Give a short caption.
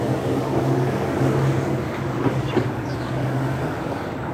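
A vehicle passing.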